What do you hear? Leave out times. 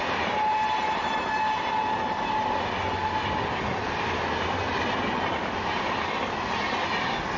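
Indian Railways electric locomotive's horn sounding as the train passes.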